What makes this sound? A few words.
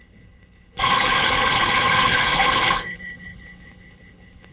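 telephone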